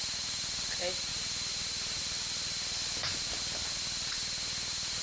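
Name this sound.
microphone hiss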